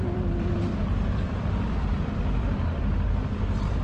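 Steady low mechanical rumble of running machinery, holding an even level throughout.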